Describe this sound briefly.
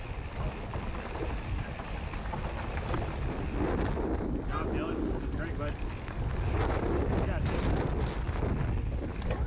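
Wind buffeting a helmet-mounted camera's microphone as a mountain bike rolls along a dirt singletrack, with steady trail noise underneath.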